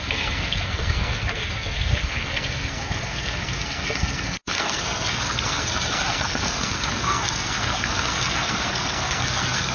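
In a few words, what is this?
water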